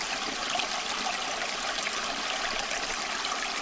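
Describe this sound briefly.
Small aquarium's filter outflow trickling steadily into the tank water, a constant gentle splashing hiss without pause.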